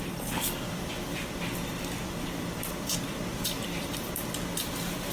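Aluminum foil, stiff with hardened candle wax, crinkling in short, faint crackles as it is peeled off a small glass vial by hand. A steady low hum runs underneath.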